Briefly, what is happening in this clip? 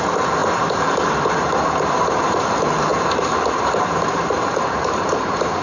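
Crowd applauding.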